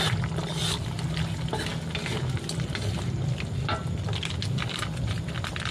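Spoon stirring sweet and sour sauce in a cooking pan, with irregular light clicks and scrapes of the utensil against the pan, over a steady low hum.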